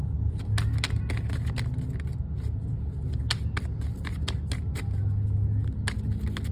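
A deck of Tarot of a Moon Garden cards being shuffled by hand, with quick, irregular clicks and flicks of cards slipping against each other.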